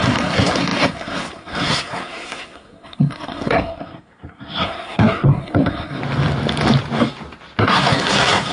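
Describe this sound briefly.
Rubbish of plastic bags, paper and wrappers crinkling and crackling as it is pushed and pressed down into a plastic wheelie bin with a wooden-handled tool.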